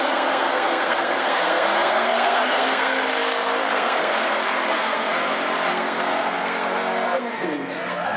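First-generation Chevrolet Camaro drag car making a full-throttle quarter-mile-style pass, its engine pitch climbing hard from the launch and held at high revs down the strip. Near the end the engine note drops sharply as the driver lifts off after the finish.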